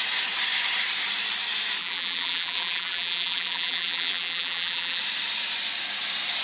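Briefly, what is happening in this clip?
CNC plasma cutter torch cutting a metal sheet, its arc giving a loud, steady hiss.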